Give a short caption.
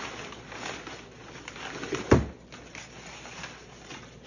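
Brown packing paper rustling and crinkling as it is pulled out of a cardboard shipping box.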